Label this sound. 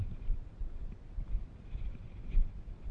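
footsteps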